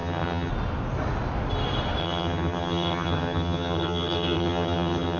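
Steady road traffic noise, with a brief steady tone lasting about a second near the end.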